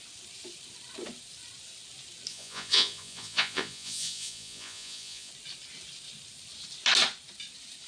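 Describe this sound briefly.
Hand work on a rubber fuel hose and metal hose clamps: scattered light clicks, taps and rustles.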